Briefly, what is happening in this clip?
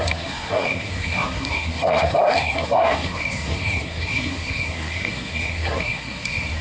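Two puppies eating rice from a metal plate.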